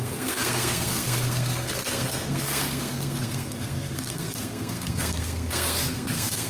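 Tissue paper rustling and crinkling as hands fold and press a glued seam, in a few short bursts, the strongest about half a second in and again near the end. A low steady hum runs underneath.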